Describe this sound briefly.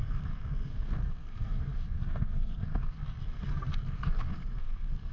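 Wind buffeting the microphone as a mountain bike rolls over a snowy, stony trail, with a steady low rumble and many small clicks and rattles from the tyres and bike over the rocks.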